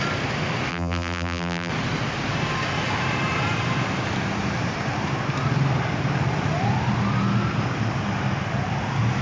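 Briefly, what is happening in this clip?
Busy road traffic: bus, car and motorcycle engines running in a steady low rumble of passing and queuing vehicles.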